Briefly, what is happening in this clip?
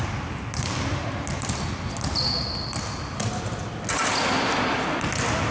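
Basketballs bouncing on a hardwood gym floor, several players dribbling.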